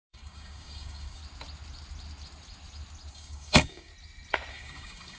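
Wind rumbling on the microphone, then the sharp report of an FX Impact M3 PCP air rifle firing a 40-grain ZAN slug at about 870 fps. About three-quarters of a second later comes a fainter crack: the slug's impact about 110 m downrange.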